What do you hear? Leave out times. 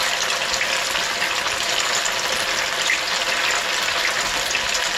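Funnel-cake batter frying in canola oil heated to 350 degrees: a steady sizzle with a few sharp pops scattered through it.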